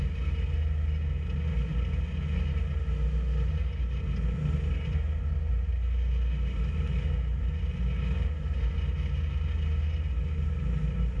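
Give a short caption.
Boat engine running steadily while underway: a constant low drone with a steady hum above it, never changing in speed.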